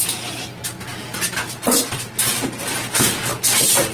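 Polystyrene foam packing blocks being lifted out of a cardboard printer box, scraping and rubbing against the cardboard and the printer's plastic wrap in several short scratchy rustles.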